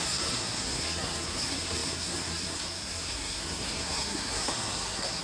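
Loud, steady mechanical drone with a low hum, with two light clicks of a metal spoon working ingredients off a plate into a blender jar.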